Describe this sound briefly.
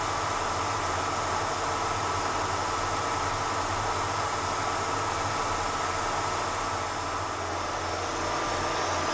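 Milling machine running under feed, a roughing end mill taking a half-inch-deep cut along a slot, with a steady whine and the hiss of an air-driven mist coolant sprayer.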